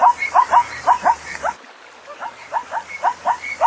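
Zebra's barking call: a quick series of short, yelping barks, about four to five a second, breaking off just under two seconds in and starting again half a second later.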